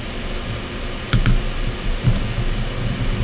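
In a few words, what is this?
computer mouse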